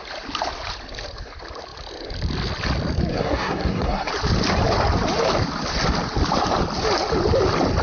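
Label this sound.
wind and water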